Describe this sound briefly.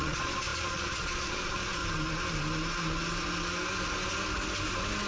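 Renault racing car's engine heard from inside the cabin, running hard on a dirt track, its revs rising and falling several times as it goes through gears and lifts for corners, over steady road and wind noise.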